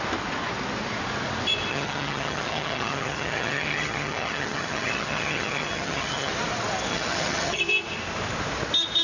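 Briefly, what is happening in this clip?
City road traffic with engines running and short car-horn toots now and then, over a background of voices. The sound changes abruptly a few times.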